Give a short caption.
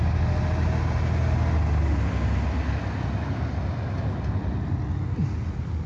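Diesel trucks driving through a roundabout.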